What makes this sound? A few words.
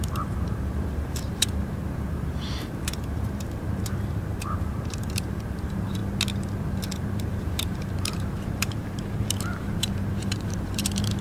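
tent gear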